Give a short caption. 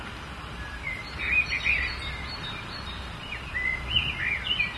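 Outdoor garden ambience.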